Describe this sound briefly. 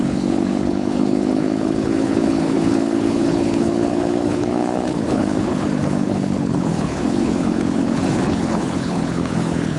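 Royal Enfield Thunderbird single-cylinder engine running hard at high revs as the motorcycle is ridden at speed.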